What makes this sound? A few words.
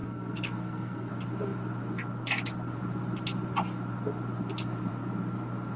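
computer mouse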